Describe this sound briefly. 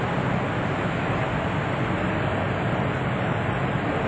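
Steady, even rushing background noise with nothing standing out from it.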